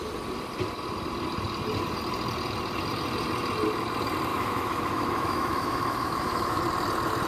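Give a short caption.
East Midlands Railway Class 170 Turbostar diesel multiple unit passing slowly, its underfloor diesel engines running steadily with a steady whine over them.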